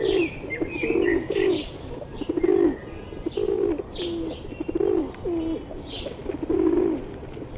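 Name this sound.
pigeon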